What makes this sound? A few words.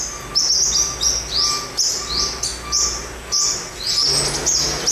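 sunbird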